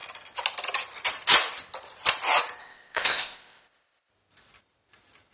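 Steel latch needles of a single-bed hand flat knitting machine clattering as a hand pushes them forward along the needle bed. The rattling comes in about four sweeps over the first three and a half seconds, followed by a few faint ticks.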